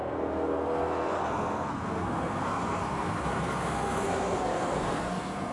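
Mercedes-Benz Actros MP4 truck pulling a curtain-side trailer on a motorway. Its engine drones at a steady pitch at first, then tyre and road noise swells as it passes close, with other traffic alongside.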